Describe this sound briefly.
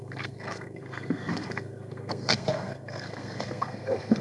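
Handling knocks and clicks aboard a small wooden outrigger boat as caught octopus are dealt with at a plastic tub.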